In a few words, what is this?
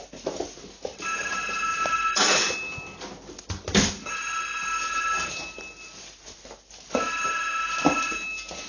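phone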